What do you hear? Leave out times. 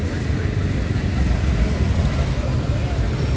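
Street-market ambience dominated by motorbike and scooter traffic, a steady low hum of engines passing along the street.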